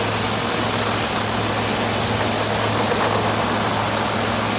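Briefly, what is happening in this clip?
Chain flail delimber running under load: the machine's heavy engine drones steadily while the spinning drums of heavy chains flail the limbs and bark off tree stems being fed through, with a constant hiss and rattle of debris.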